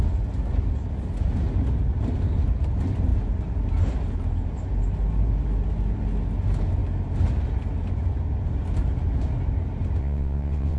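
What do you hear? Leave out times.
Steady low rumble inside a moving New Routemaster double-decker bus: hybrid drivetrain and road noise, with short knocks or rattles now and then.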